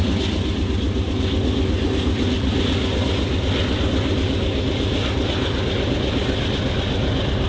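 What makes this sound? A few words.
freight train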